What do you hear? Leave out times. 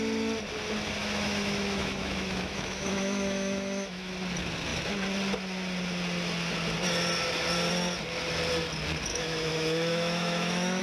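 Race pickup truck's engine heard from inside the cab at race speed. Its pitch climbs under acceleration, drops sharply at each gear change, and falls away when the driver lifts off for corners.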